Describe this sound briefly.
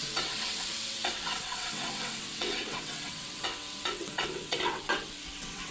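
Margarine and cooking oil sizzling in a pan, with a utensil repeatedly scraping and clacking against the pan as it is stirred.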